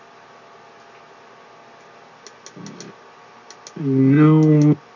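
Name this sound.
computer clicks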